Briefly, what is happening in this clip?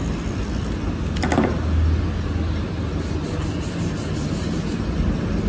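A steady low mechanical hum.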